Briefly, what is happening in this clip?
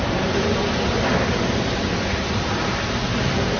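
Steady rush of water from a small cascading fountain spilling down stone tiers into a pool.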